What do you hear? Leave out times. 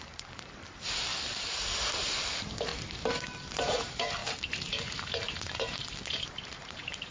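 Food frying in a wide black metal pan over a campfire.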